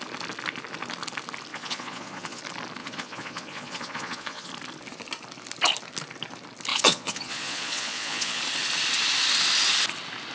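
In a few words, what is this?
simmering sauce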